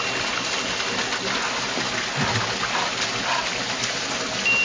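Waterfall rushing into its basin: a steady wash of falling water. A thin, high steady tone sounds over it for the first second and a half and comes back near the end.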